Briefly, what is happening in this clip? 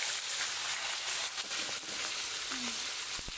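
Freshly added sliced onions frying in hot oil in a karahi, a loud, steady sizzle.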